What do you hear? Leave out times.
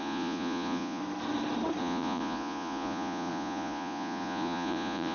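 Mini-lathe running at about 1,000–1,200 RPM on freshly replaced spindle bearings, a carbide insert taking light hand-fed cuts of 5 to 12 thou in cold rolled steel. The sound is a steady hum with one constant tone and a hiss.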